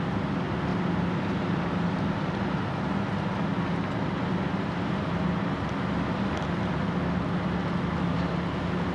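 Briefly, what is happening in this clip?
Fire engine diesel engines running steadily, a constant unbroken hum with no change in pitch.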